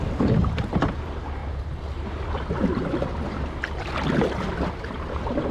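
Kayak paddle strokes in the water, with a few short sharp knocks over a steady low wind rumble on the microphone.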